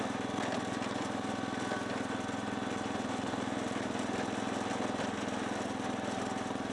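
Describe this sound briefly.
Cub Cadet 149 garden tractor's single-cylinder Kohler engine running steadily while the tractor pushes snow with its front blade.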